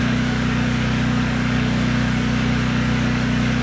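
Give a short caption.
Briggs & Stratton Elite 8000 portable generator's engine running steadily at its governed speed with no load, its output at about 61 Hz. Its steady drone does not change in pitch or level.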